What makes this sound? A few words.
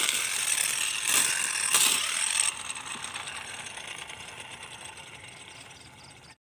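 brush cutter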